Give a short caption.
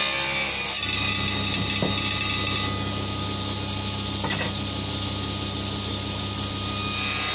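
Table saw running and ripping thin strips of tulipwood along the fence, with a steady motor hum under the cutting noise.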